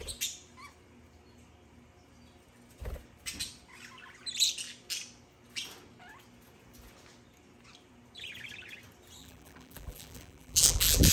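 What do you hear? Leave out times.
Budgerigars chirping and squawking in short, scattered calls.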